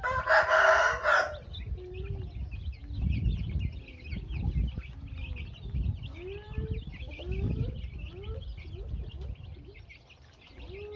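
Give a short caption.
A flock of young chicks cheeping and peeping as they feed, with short rising and falling calls throughout.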